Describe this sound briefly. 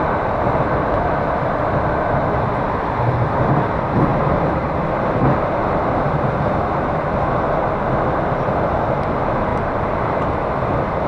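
Suburban electric train running at speed, heard from inside the carriage: a steady rumble of wheels on rails.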